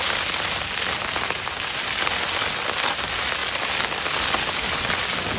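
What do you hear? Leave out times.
Storm rain and wind beating on a Coleman tent's flysheet, heard from inside the tent: a dense, steady patter of rain on the fabric over a low rumble of wind.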